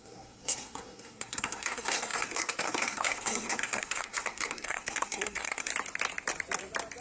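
A small group of people clapping: a few claps about half a second in, then steady applause of separate, distinct claps from about one and a half seconds in, dying away just before the end.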